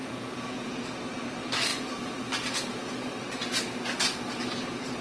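A steady appliance hum, with several light knocks and clacks of kitchen items being handled between about one and a half and four seconds in.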